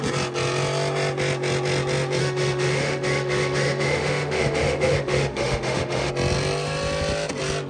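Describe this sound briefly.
Car engines revving. A steady rumble runs first.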